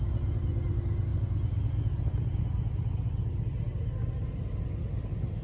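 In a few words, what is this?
pickup truck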